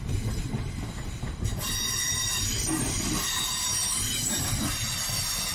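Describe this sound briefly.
South Western Railway Class 450 Desiro electric multiple units running past at the platform.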